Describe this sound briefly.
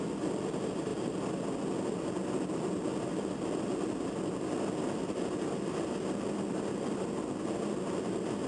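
Steady engine and tyre noise of a car driving at an even speed, heard from inside the cabin.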